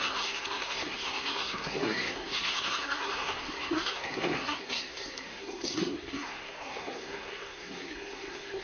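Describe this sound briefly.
A toothbrush scrubbing teeth: quick, irregular brushing strokes that keep going without a break, over a faint steady hum.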